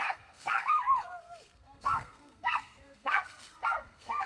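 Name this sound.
dog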